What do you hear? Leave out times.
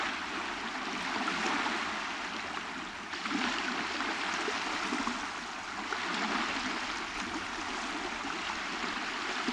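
Small ocean waves washing onto a sandy beach.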